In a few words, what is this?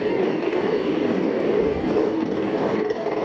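motorcycle engine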